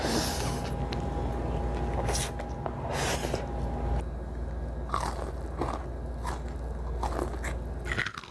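Instant noodles slurped noisily off chopsticks, a few long sucking slurps, then wet chewing and crisp crunching of fried food in short clicky bites. A steady background hum runs underneath until near the end.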